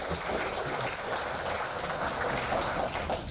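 Audience applauding steadily, dying away near the end.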